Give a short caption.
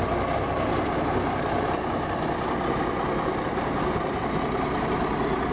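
A 1966 Peterbilt 351 truck's engine idling steadily.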